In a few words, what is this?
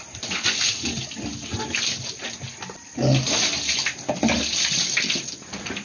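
water splashing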